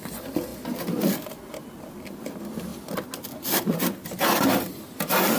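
Handling noise as speaker wires are pushed into a small amplifier's spring-clip speaker terminals: light rubbing and scraping with small clicks, and two louder scuffs about four and a half seconds in.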